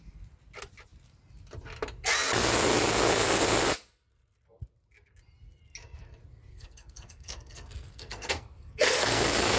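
J-LD 48V cordless impact wrench running in two bursts of about two seconds each, driving lug nuts back onto a car wheel; each burst stops abruptly. Between the bursts come light clicks of the nuts and socket being handled.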